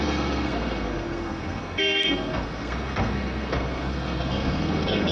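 Steady low rumble of SUV engines running, with one short car-horn honk about two seconds in, the loudest sound here. A couple of faint clicks follow.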